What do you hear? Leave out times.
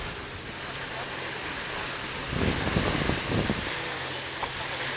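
Small waves washing onto a sandy beach.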